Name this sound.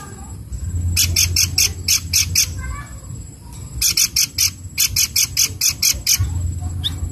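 babbler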